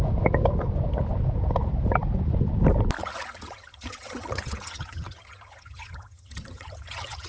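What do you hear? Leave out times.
Kayak paddling on a river: irregular splashes and drips of water from paddle strokes against the hull.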